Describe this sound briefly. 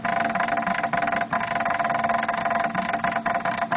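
Rainwater dripping and trickling into plastic buckets and a plastic watering can: a dense, fast patter of drops. A steady hum runs underneath.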